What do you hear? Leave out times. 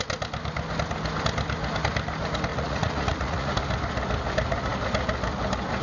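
John Deere tractor engine pulling a weighted sled under load, its exhaust beating in an even, rapid pulse.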